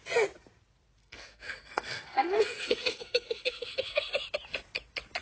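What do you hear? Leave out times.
A person laughing in repeated fits of quick, pulsing giggles with gasping breaths between, after a quiet start.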